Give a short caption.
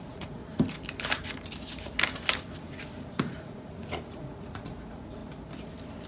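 A glue stick and paper being handled.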